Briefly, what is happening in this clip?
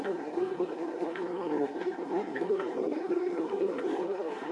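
Monu-cut 24-inch cutting plotter running a cut, its blade carriage driven across the sheet.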